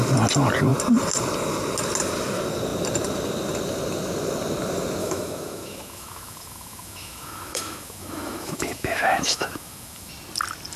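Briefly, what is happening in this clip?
A small gas camping stove burner (Soto Windmaster) running steadily under a Bialetti moka pot.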